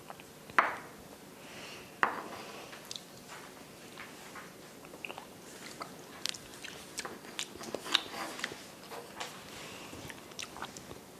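Close-up mouth sounds of eating soft agar-jelly raindrop cake: wet smacking and squishing chews, with two sharp clicks about a second and one and a half seconds in and a busier run of smacks later on.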